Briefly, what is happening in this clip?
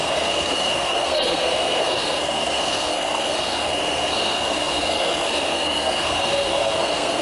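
Dusk riverside ambience.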